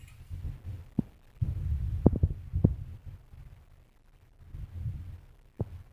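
Muffled low thumps and rubbing of a long cotton turban cloth being pulled and wrapped close to the microphone. A few sharp clicks come about half a second in, a cluster between one and a half and two and a half seconds in, and one more near the end.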